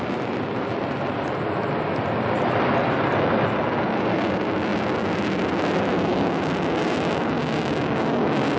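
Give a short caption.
Single-engine General Dynamics F-16 Fighting Falcon jet flying a display overhead, heard as a steady, even rushing jet noise.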